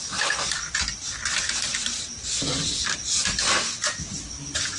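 Small electric hand iron being pressed and moved over folded cotton fabric: faint scattered clicks and taps with soft cloth rustling, the sharpest tick about three and a half seconds in.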